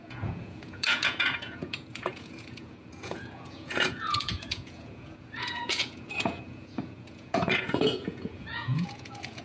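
Clinks and knocks of a rusty steel exhaust pipe and its cut-off flexible section being handled and pulled apart on a wooden block, coming in a few short clusters.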